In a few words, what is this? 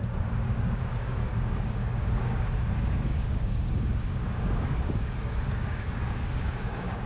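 truck engine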